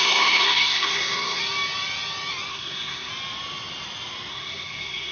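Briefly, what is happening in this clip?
FuriBee F90 Wasp micro FPV racing quadcopter in flight: its small motors and propellers whine at several pitches that waver up and down with throttle.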